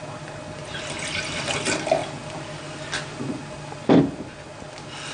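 White wine poured from a glass bottle into a tasting glass, a splashing trickle, then a single sharp knock about three and a half seconds in as the bottle is set down on the table.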